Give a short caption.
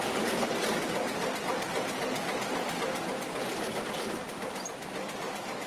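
Newspaper stacking machine and conveyor running with a steady mechanical clatter of irregular clicks, slowly fading out.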